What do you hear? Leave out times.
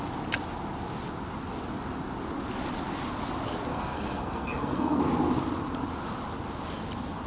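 Steady low rumble of distant road traffic.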